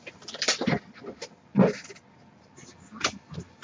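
Trading cards being handled at a table: short paper rustles and light clicks as cards are flipped and slid. A single short, loud sound about two seconds in stands out above the card handling.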